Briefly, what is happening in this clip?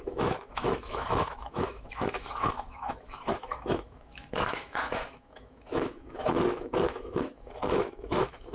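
Close-miked biting and chewing of a large, airy puffed crispy snack: dense, irregular crunching and crackling throughout, with a louder snap with each fresh bite now and then.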